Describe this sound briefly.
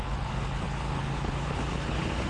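Triumph motorcycle engine running at road speed, heard from the rider's chest-mounted microphone with wind rushing over it throughout.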